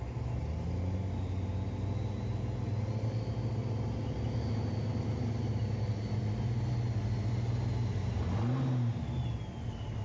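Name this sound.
truck engine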